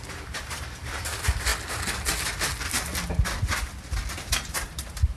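Irregular crunching footsteps on gravel, with scattered low thumps.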